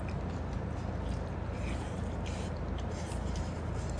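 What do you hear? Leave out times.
Close-miked eating sounds: chewing and mouth noises with scattered clicks of chopsticks against plastic and foil food containers, over a steady low hum.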